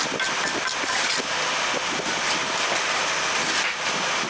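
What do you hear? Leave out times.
Steady machinery noise with scraping and clicking as a flat wooden board is dragged over damp concrete mix in a paving-block press mould.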